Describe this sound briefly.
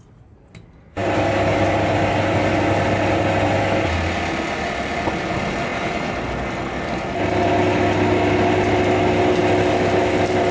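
Loud, steady rasping of tool work on metal in two long stretches, broken by a few short bursts.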